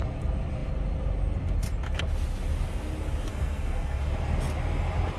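Steady low rumble of a vehicle's engine and tyres heard from inside its cab as it rolls slowly, with a few brief clicks or rustles.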